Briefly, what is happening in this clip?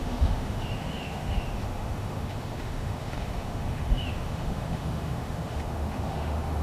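Birds chirping, short calls repeated in small groups of two to four notes, over the faint hoofbeats of a horse moving on sand arena footing.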